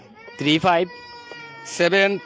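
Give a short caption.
A person's voice in about five short phrases with pauses between them.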